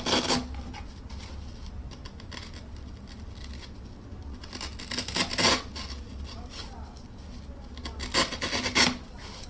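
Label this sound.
utility knife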